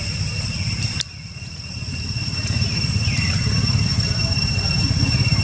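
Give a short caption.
Steady high-pitched drone of insects, several tones held together, over a low rumble.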